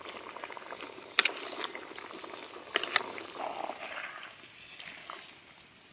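Braising liquid simmering in a metal wok around a whole chicken, quietly and fading toward the end. A metal utensil clicks sharply against the wok about a second in, then twice more about a second and a half later.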